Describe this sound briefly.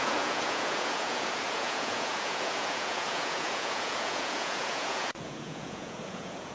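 Steady rushing of river water in a gorge.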